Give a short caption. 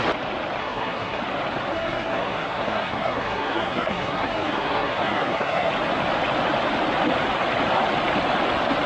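Dunnfield Creek rushing over rocks, running high with winter snowmelt.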